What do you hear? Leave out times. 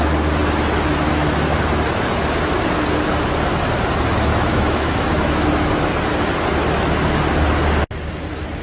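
A loud, even rushing of a mountain stream over rocks, with a steady low hum underneath.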